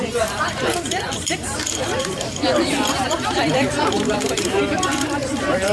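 Indistinct chatter of several people talking at once, with no one voice standing out.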